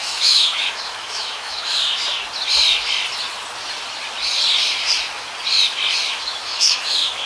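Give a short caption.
A chorus of birds chirping and calling.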